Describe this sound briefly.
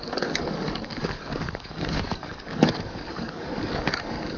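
Scott E-Genius 730 e-mountain bike with plus-size tyres rolling over a dirt and gravel trail.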